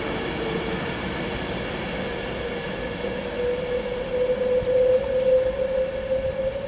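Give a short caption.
Virgin Trains Class 390 Pendolino electric train pulling away, its traction motors whining and rising slowly in pitch as it gathers speed.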